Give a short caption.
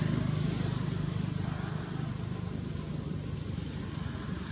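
A small engine running steadily.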